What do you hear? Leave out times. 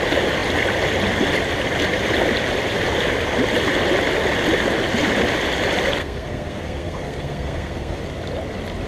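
Creek water rushing steadily over a shallow riffle.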